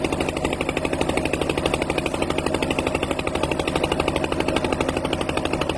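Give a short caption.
Boat engine running steadily, a fast even beat of firing strokes that holds the same pace throughout.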